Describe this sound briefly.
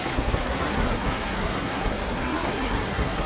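Fast, high-water river rushing around a kayak, a steady loud wash of whitewater, with wind buffeting the action-camera microphone.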